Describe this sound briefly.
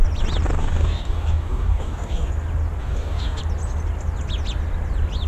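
Wild birds calling.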